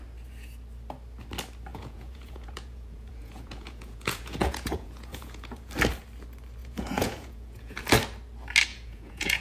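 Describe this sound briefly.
Scattered clicks, taps and plastic crinkling as brass quick-connect fittings and a plastic extension wand section are handled and fitted together over a plastic packaging bag, with a steady low hum underneath.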